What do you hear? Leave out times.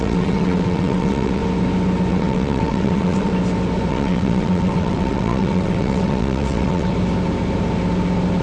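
Detroit Diesel Series 50 four-cylinder diesel of a 1994 TMC RTS transit bus running steadily and loud.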